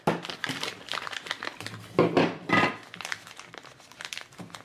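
Thin plastic wrapper crinkling in irregular bursts as it is peeled off a small toy.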